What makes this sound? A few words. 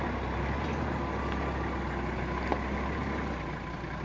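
car engine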